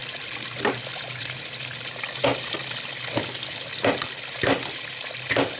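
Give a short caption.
Kitchen knife slicing a green bell pepper on a plastic cutting board.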